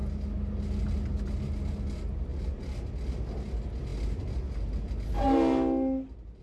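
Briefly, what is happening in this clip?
V/Line N class diesel-electric locomotive running at speed.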